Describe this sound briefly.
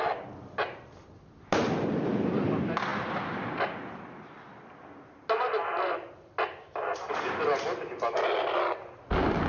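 Urban gunfire: volleys of automatic fire and single shots, with men's voices shouting between them.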